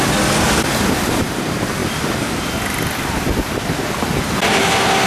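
Wind buffeting the microphone over busy street noise outdoors. The noise changes abruptly about one and a half seconds in and again near the end, where a steady hum comes in.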